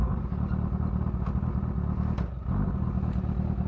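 Honda CBR1000RR's inline-four engine running at low, steady revs as the bike slows to a stop, easing off briefly about two and a half seconds in.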